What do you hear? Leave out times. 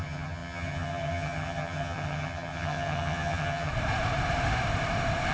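Wind and tyre noise from a bicycle rolling along tarmac.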